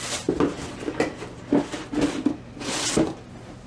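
Shoes and cardboard shoeboxes being handled: rustling and a series of short knocks, the loudest near the end.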